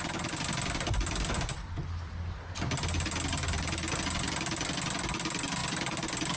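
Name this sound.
machine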